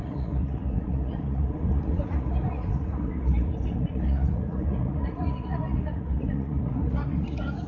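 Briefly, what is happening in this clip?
Inside a jet airliner's cabin during the takeoff roll: the engines run at takeoff thrust, with a loud, steady low rumble from the wheels on the runway.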